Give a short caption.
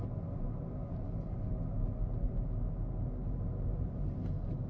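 Car driving along a town street, heard from inside the cabin: a steady low rumble of engine and tyre noise.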